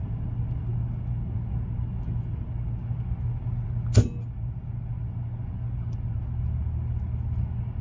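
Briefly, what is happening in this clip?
Steady low background hum.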